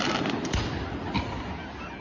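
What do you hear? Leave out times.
Aerial firework shells bursting.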